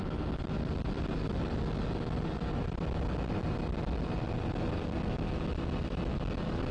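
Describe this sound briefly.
TVS Apache RTR 200 4V single-cylinder engine held at full throttle in fourth gear near 7000 rpm as the bike gains speed past 120 km/h, buried under heavy wind rush on the microphone.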